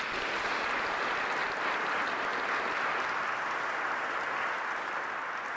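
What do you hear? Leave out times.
The last chord of the choir and strings fades into a quiet pause.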